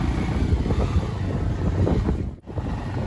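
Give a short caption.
Wind rumbling on a phone microphone with outdoor road noise, in several short clips that cut abruptly from one to the next.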